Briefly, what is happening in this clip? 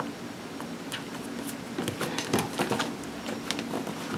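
Hands peeling vinyl planner stickers off their sheet and handling the planner's paper pages.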